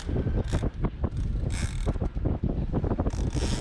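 Spinning reel being cranked to fight a hooked fish, its gears giving a run of sharp mechanical clicks. Strong wind buffets the microphone throughout, with gusts of hiss coming and going over a low rumble.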